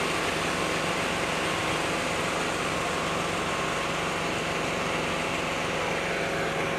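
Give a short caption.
An engine running steadily at one even pitch, with a faint hiss of water beneath it.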